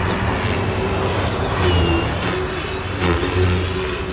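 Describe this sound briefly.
Radio-controlled aerobatic airplane flying overhead, its motor whine rising and falling in pitch with the throttle, with people's voices in the background.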